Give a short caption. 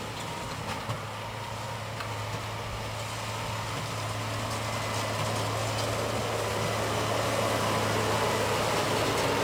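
A New Holland T7060 tractor's six-cylinder diesel runs steadily under load while pulling a New Holland D1210 big square baler, whose working parts add crunching and sharp knocks as it packs straw.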